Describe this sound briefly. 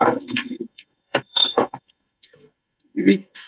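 A few short clicks and clinks from kitchen items being handled, one with a brief high ring like metal or glass being tapped, heard through a video-call connection that cuts the sound to silence between noises.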